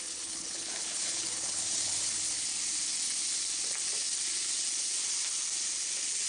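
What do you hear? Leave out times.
Cooked basmati rice and vegetables sizzling in hot oil in a nonstick wok as a spatula stirs them, with a steady hiss and a few sharp clicks of the spatula against the pan.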